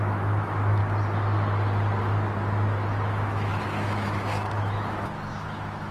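Steady outdoor background: a low hum under an even rushing noise, with a few faint high chirps about four seconds in; it drops a little in level about five seconds in.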